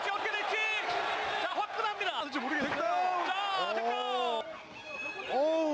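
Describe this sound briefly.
Excited men's voices shouting and letting out long, drawn-out rising-and-falling exclamations over an MMA fight, with a few short sharp knocks mixed in.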